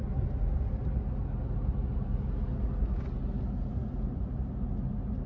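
Steady engine and road rumble inside a moving vehicle's cabin. Near the end it cuts abruptly to a quieter steady hum.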